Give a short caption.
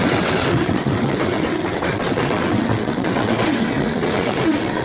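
An EMD SD40-2 locomotive's Nathan K5LA five-chime air horn sounds several blasts as the train passes.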